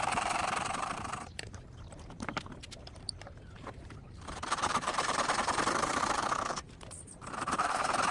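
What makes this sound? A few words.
hand saw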